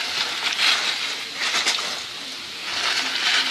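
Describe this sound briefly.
Crumpled paper crinkling and rustling as it is handled and stuffed in among split wood kindling, in three bouts.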